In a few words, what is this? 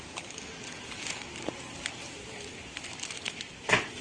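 footsteps on debris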